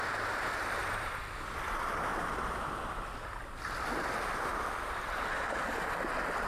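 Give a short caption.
Surf: small waves breaking and washing up the beach.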